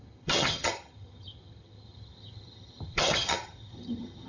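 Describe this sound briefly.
MPS Technology C2 air-driven gas booster pumping a small cylinder up toward 220 bar.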